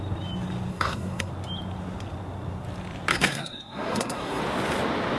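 Metallic clicks and clinks of a folding bicycle being handled, with its frame hinge clamp worked by hand. There are single clicks about a second in and a louder rattle of clinks about three and a half seconds in.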